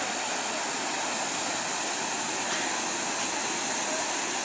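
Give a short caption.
Floodwater rushing steadily across a wide, shallow gravel riverbed, a constant even roar.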